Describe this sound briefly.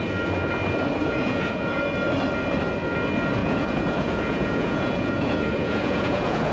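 Freight train rolling past close by.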